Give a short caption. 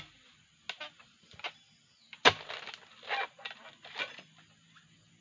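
A long-poled steel harvesting chisel stabbing and chopping into the tough frond and bunch stalks at the base of an oil palm: a string of sharp, irregular chops, some single and some in quick pairs.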